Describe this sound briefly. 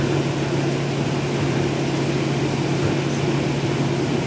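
Steady, loud machine drone with a low hum that holds the same pitch throughout.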